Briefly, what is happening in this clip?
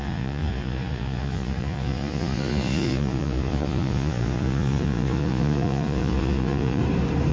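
Busy street traffic.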